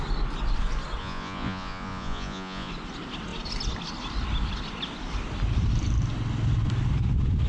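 Outdoor garden ambience: small birds chirping over a steady background haze, with a low rumble that grows louder in the last couple of seconds.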